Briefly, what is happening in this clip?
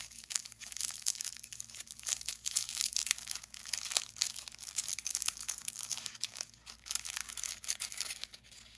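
Foil candy wrappers crinkling and tearing as a foil-wrapped lollipop is unwrapped by hand.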